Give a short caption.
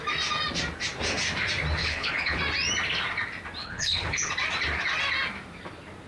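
Several zebra finches calling, a busy mix of short chirps and quick rising-and-falling call notes that overlap.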